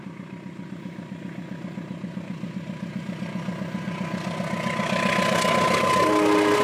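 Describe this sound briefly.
A KAI diesel-electric locomotive hauling passenger coaches approaches.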